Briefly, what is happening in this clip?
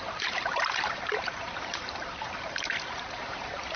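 Hands splashing and swishing water while washing fish in a shallow stream, in irregular bursts with dripping and a few sharp knocks, over the steady trickle of the stream.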